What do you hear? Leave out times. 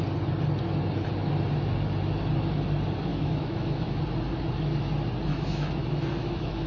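Steady low machine hum with a few steady pitched tones in it, unchanging throughout.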